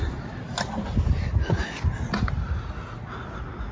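Climbing a ladder while carrying the camera: low bumps and rustle from footsteps and handling, with two sharp knocks, one about a second in and another past the halfway point.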